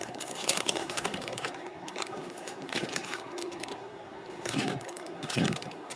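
Irregular clicks, taps and crinkles from hands handling clear plastic blister trays and foil booster packs, over a faint steady hum.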